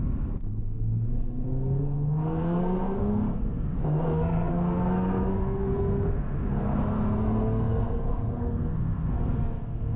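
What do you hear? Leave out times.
Nissan Z sports car's V6 engine heard from inside the cabin, accelerating through the gears: the pitch climbs and drops back at each upshift several times.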